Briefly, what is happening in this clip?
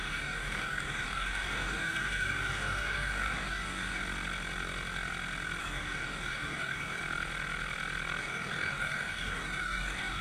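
A biplane's piston engine idling steadily on the ground, with a steady hiss from the propeller and wind over it.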